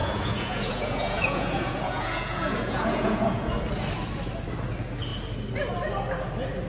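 Badminton hall ambience in a large hall: background voices with occasional sharp cracks of rackets hitting shuttlecocks, the loudest about a second in.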